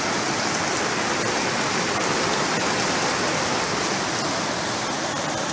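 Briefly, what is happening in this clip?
Heavy rain pouring down in a steady, even hiss.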